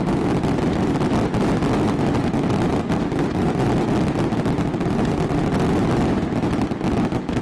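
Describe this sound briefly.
Fireworks: a dense barrage of aerial shell bursts and crackling stars, so many and so loud that they merge into one continuous din.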